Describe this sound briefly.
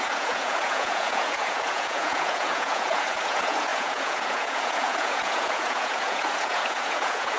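Running water trickling steadily, an even rush with no pauses.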